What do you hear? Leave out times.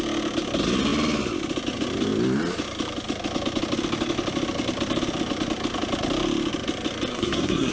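A KTM 300 EXC two-stroke dirt bike engine running on the trail, its revs rising and falling with the throttle.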